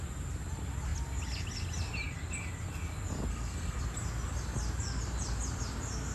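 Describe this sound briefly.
Outdoor dusk ambience over a town: a steady low rumble, insects trilling in rapid pulses, and short bird chirps now and then.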